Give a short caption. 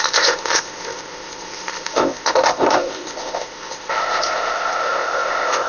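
Kitchen handling.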